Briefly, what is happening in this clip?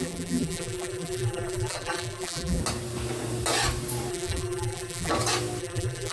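Metal spatula scraping and clinking irregularly against an aluminium wok as minced garlic is stirred in hot oil, with light sizzling underneath. The garlic is being stirred continuously so it browns evenly without burning. A steady low hum runs under it.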